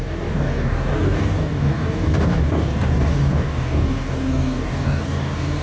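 Garbage truck engine running, low and steady, with a few short knocks about two seconds in.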